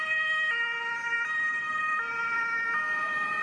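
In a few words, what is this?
ambulance siren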